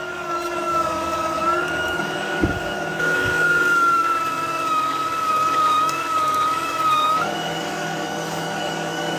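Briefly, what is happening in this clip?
Electric meat mincer running steadily, its motor whining as it grinds raw meat and fat into mince.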